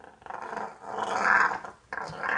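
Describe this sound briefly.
African grey parrot growling.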